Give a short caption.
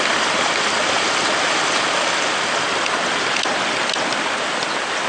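A steady rushing hiss of outdoor background noise.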